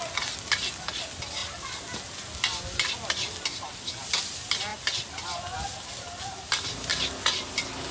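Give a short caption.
Fried rice being stir-fried in a wok: two metal spatulas scraping and clinking against the wok in quick irregular clusters over a steady sizzle.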